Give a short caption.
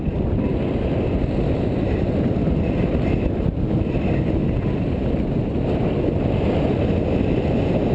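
Mountain bike riding down a dirt and gravel fire road, heard from a camera on the bike or rider: an even noise of tyres on dirt mixed with wind on the microphone.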